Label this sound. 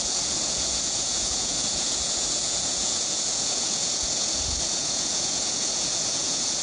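cicadas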